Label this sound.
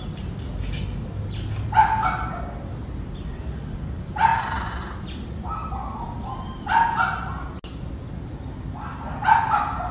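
animal call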